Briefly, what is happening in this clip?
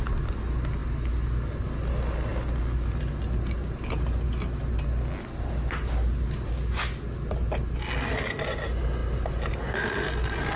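Steel tongs and a metal ingot mold scraping and knocking against a concrete block as a freshly cast copper ingot is tipped out and handled.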